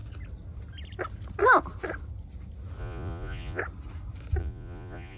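Quail in a sand bath giving short chirping calls. The loudest comes about one and a half seconds in, with a few fainter ones scattered after it.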